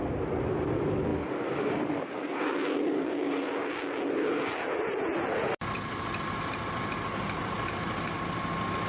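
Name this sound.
jet engine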